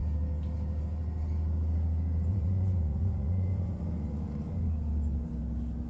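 Heuliez GX127 city bus's diesel engine running, heard on board: a loud, steady low rumble that eases slightly about five and a half seconds in.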